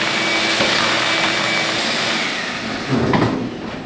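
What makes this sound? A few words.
vacuum cleaner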